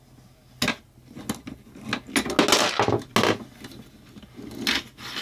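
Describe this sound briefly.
Small scattered clicks and ticks of a metal screwdriver working the screws of a plastic bracket set in a metal shower-curtain track.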